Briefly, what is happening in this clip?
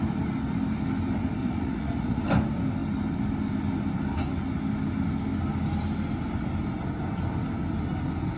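Caterpillar 320C hydraulic excavators and a crawler bulldozer working, their diesel engines making a steady low rumble. Scattered sharp knocks and clanks of the machines at work are heard over it.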